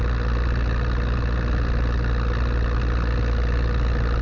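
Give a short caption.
Zetor 5211 tractor's three-cylinder diesel engine running steadily at road speed while pulling a load of wood, heard close to the upright exhaust pipe.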